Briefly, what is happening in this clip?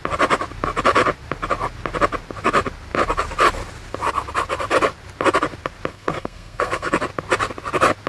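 Gel pen tip scratching on drawing paper in short strokes and dabs.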